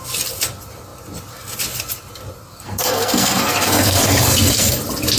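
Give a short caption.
A knife slicing through a red onion held in the hand, a few faint crisp cuts.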